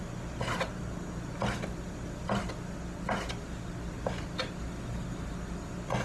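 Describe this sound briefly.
Chef's knife chopping raw beef on a wooden cutting board.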